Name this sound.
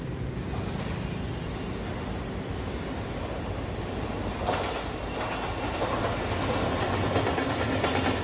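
diesel train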